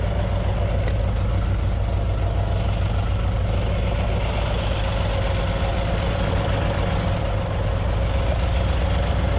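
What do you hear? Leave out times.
John Deere compact tractor's engine running steadily close by.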